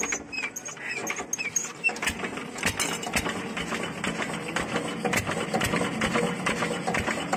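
Single-cylinder agricultural diesel engine being hand-cranked and catching about two seconds in, then running with slow, regular firing knocks. It is a hard-starting engine firing up after air has been bled from its fuel system.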